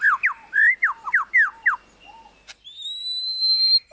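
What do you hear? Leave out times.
Superb lyrebird singing, running through mimicked calls of other birds.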